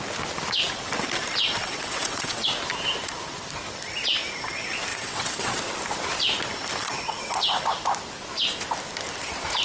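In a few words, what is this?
birds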